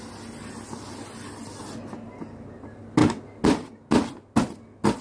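A tool's tip jabbed through a printed paper sheet: five sharp knocks about two a second, starting a little past halfway, tearing holes in the paper.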